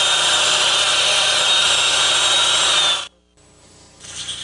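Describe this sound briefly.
Electric drill boring through the rubber of a lower control arm bushing. It runs with a high whine, slows down and stops.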